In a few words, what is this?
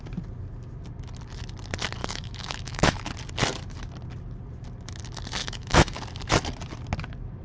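plastic wrapper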